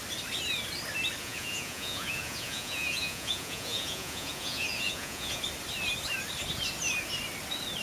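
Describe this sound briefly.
Many birds chirping and calling without a break, a dense overlapping chorus of short, high chirps and whistles.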